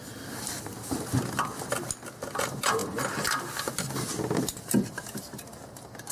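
Irregular light clicks and clinks of hand tools and metal parts being handled in a car's engine bay, a handful of sharp clicks spread a second or so apart, with faint rustling between them.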